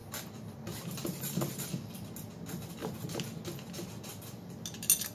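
Metal wrench clinking and tapping against the bolts and housing of a Cannondale 440 engine as its bolts are loosened: a run of small clicks and taps, then one sharp metallic clink about four and a half seconds in, over a low steady hum.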